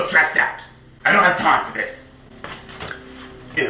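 A person's voice in short bursts with pauses between them, with no clear words.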